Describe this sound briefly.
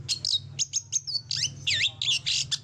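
Long-tailed shrike (cendet) singing a fast chatter of short, high notes in bursts, broken by brief pauses.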